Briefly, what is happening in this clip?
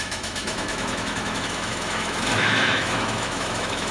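Harbor Freight 6.5 horsepower single-cylinder engine being pull-started.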